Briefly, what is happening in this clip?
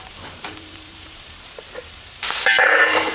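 Meat, onions and peppers sizzling on a hot round steel griddle.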